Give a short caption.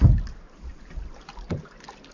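Rod-and-reel sounds from a fishing boat.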